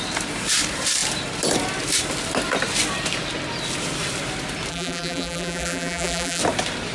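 A few short scuffs and sharp clicks on a concrete floor, bunched between about a half and two and a half seconds in, with one more near the end, over faint outdoor background noise.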